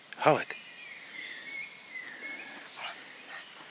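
A pug barks once, a single short bark that falls in pitch, about half a second in. A faint, thin high tone wavers on for a couple of seconds after it.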